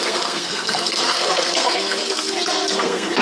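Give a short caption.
Elframo D40 commercial dishwasher in its wash phase: a steady rush of water spraying inside the closed tank, with louder swishes now and then.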